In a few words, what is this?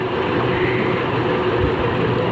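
baby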